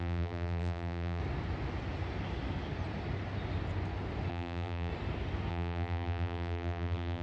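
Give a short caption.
HGMU-30R diesel-electric locomotive pulling a passenger train slowly in.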